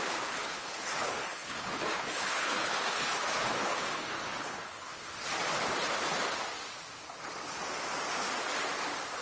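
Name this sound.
ocean waves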